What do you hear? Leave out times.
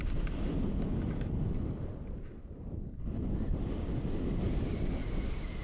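Airflow buffeting the camera microphone during a paraglider flight: a loud, rough wind rumble that rises and falls, with scattered light clicks.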